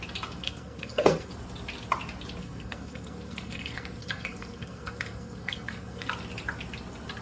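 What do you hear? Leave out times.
Chicken pieces frying in a pot of hot oil: scattered crackles and pops.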